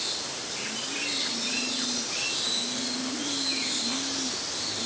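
Birds calling: high chirps from small birds, and from about a second in a low, repeated hooting call about once a second, over a steady hiss.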